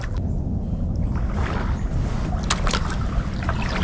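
Kayak drifting down a creek: water trickling and lapping at the hull over a low, steady rumble, with a few light clicks.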